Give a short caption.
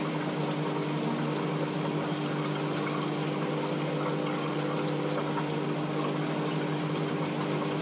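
Reef aquarium water circulating: a steady trickle and splash of moving water with a constant low hum under it and a few faint ticks.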